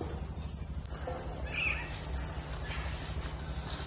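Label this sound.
insects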